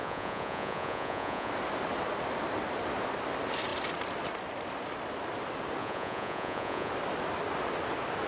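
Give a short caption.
Shallow, rocky river rushing steadily over rapids: a constant, even wash of moving water.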